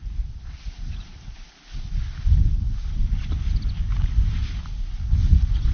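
Footsteps swishing through tall dry prairie grass, with low wind rumble on the microphone, easing off briefly a little under one and a half seconds in.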